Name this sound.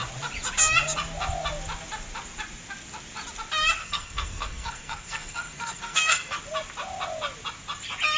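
chicken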